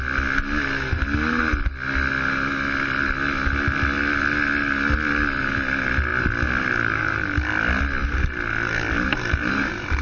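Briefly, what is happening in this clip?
Youth racing quad's engine heard from onboard, revving up and easing off again and again as the rider works the throttle and shifts.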